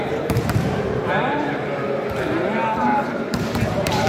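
Volleyball being struck: sharp hand-on-ball hits about half a second in and again near the end, over steady crowd chatter and shouts.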